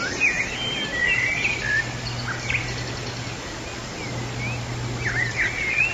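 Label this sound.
birds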